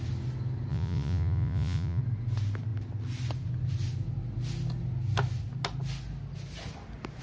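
Maspion orbit ceiling fan running with a steady electric motor hum and a hiss of moving air that swells about twice a second. Two sharp clicks about five and a half seconds in, as its speed control is switched from low to full speed.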